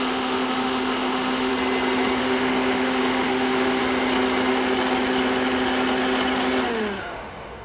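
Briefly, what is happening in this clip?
Roborock S5 robot vacuum running, its suction fan giving a steady whine over a hiss, on a unit with an internal-error fault.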